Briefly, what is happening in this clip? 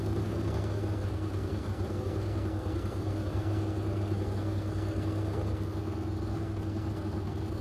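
The supercharged, methanol-fuelled 430 ci big-block V8 of the Hudson Terraplane land-speed car running steadily at idle, with a few brief louder moments.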